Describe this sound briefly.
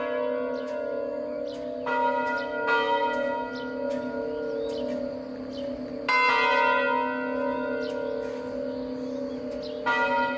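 Three electrified swinging church bells.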